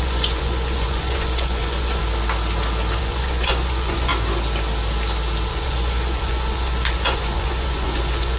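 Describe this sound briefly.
Breaded patties deep-frying in a wok of hot oil: steady sizzling with frequent sharp crackles and pops.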